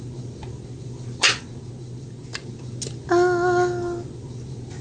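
A hinged metal lip balm tin snapping open with one sharp click, then about two seconds later a short hummed 'mmm' from a voice.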